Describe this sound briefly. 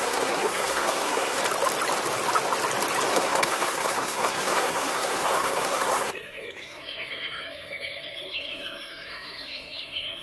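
Outdoor ambience in three parts: first a steady high-pitched whine over a faint hiss.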